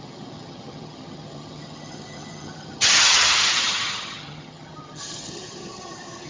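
Sudden loud hiss of compressed air from a stopped electric commuter train's air system, about three seconds in, fading over a second and a half, followed by a shorter, softer hiss about two seconds later, over the steady hum of the standing train.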